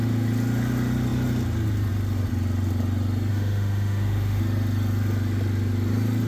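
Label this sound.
engine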